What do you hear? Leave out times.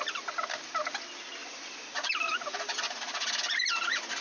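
Small red-framed hand saw cutting a thin wooden strip: repeated rasping strokes mixed with high, wavering squeaks.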